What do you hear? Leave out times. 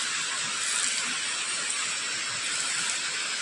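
Wood fire burning in a stove.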